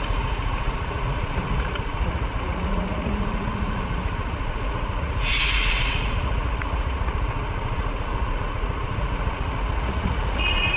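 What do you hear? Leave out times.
Traffic on a rain-wet city street heard from a motorcycle stopped at a crossing.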